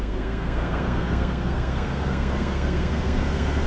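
Ute driving along a dirt track: steady low engine drone with tyre and road rumble.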